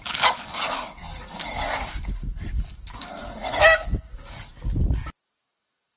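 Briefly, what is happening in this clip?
A dog barking a few times, with low growls in between.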